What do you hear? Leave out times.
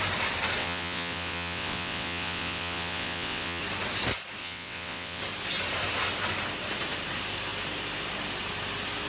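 Steel pipe production line running.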